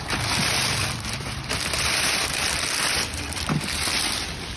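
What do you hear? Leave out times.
Clear plastic wrapping rustling and crinkling in bursts as the parts of a kids' ride-on quad bike are unwrapped and handled, over a low steady hum.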